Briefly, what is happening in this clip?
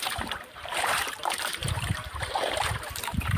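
Water lapping and splashing against the hull of a small wooden outrigger boat, in irregular washes, with wind buffeting the microphone at times.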